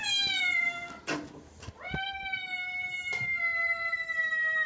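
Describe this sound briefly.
Bengal kitten meowing: two long meows sliding slightly down in pitch.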